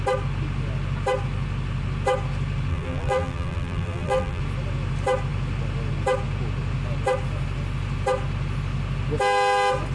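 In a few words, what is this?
car alarm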